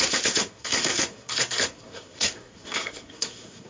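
IBM Correcting Selectric II electric typewriter mechanism clattering in a fast run of repeated clicks, about a dozen a second, then two shorter runs and a few single sharp clacks, over the faint hum of its running motor, as paper is being put in.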